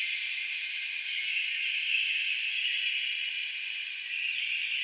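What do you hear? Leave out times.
Insect chorus.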